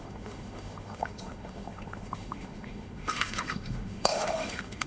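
Thick tuna curry bubbling in the pan, with scattered small wet pops, and two short clattery patches about three and a half and four and a half seconds in.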